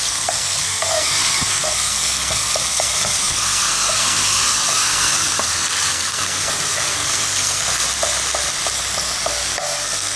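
Minced chicken sizzling as it fries with browned mushrooms and onion in a nonstick pan, the hiss jumping up loud as the chicken goes in. A slotted wooden spatula stirs it, with scattered small taps and scrapes against the pan.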